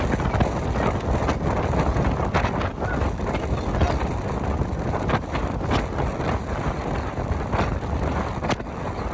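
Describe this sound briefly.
Strong hurricane wind blowing hard across the microphone in constant gusts, over the noise of rough surf breaking along the seawall.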